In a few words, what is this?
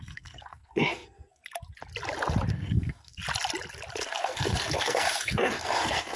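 water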